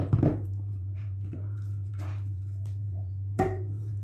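Hands working at a slingshot band-tying jig on a table: a loud sharp knock about half a second in, a few faint ticks, and another knock near the end, over a steady low hum.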